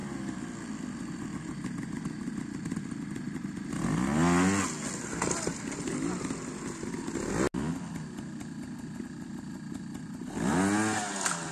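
Trials motorcycle engine running steadily at low revs, blipped up sharply twice, about three and a half seconds in and again near the end.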